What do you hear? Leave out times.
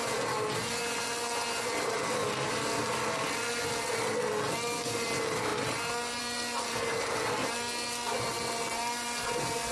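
Handheld immersion blender running in a pot, puréeing cauliflower soup. Its motor whine wavers up and down in pitch as it works through the soup, with occasional knocks.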